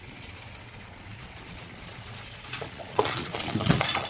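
A steady low hum, then about three seconds in a short run of sharp clicks and clattering, with a couple of louder knocks near the end.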